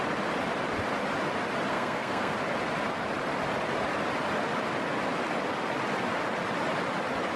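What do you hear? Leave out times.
River water rushing over rocks in shallow rapids: a loud, steady rush.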